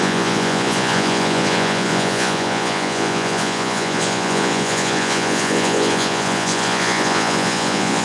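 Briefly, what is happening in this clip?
Loaded freight wagons of a steel train rolling past at close range.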